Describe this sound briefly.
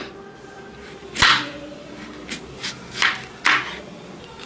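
Kitchen knife cutting raw beetroot on a wooden chopping board: irregular knocks of the blade hitting the board, in quick clusters with short pauses between.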